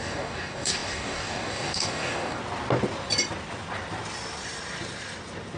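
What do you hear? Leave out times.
Soft thumps of hands patting and smoothing a thin sheet of dough on a wooden board.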